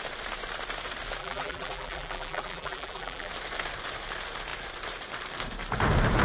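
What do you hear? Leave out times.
Heavy rain pattering with floodwater running in the street, a steady crackling hiss that slowly grows louder.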